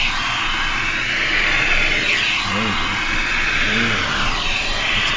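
Vacuum cleaner running through a hose with a brush nozzle, a steady airy hiss that wavers as the nozzle is drawn over a cat's fur.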